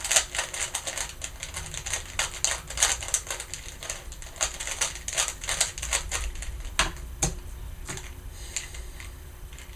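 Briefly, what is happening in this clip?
A hand-held 3x3 Rubik's cube being worked by hand, its plastic layers clicking in quick runs of turns.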